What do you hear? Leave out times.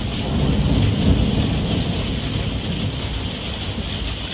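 Steady heavy rain.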